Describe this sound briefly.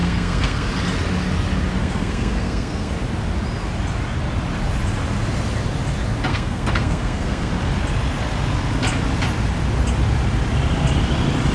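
Road traffic at a busy city intersection: cars, taxis and motor scooters passing.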